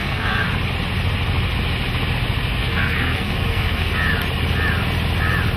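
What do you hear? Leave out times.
Steady low hum of a boat engine, with a bird giving short repeated calls.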